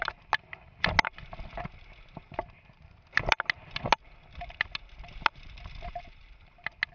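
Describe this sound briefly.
Downhill mountain bike ridden fast over rough dirt trail and wooden boardwalk: irregular clatter and knocks from the chain, suspension and tyres as they hit bumps, over wind noise on the microphone.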